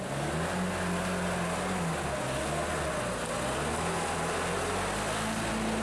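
UAZ off-road vehicle's engine revving hard under load as it drives through deep mud, the revs dipping and rising several times and holding higher near the end, over a loud rush of tyres churning the mud.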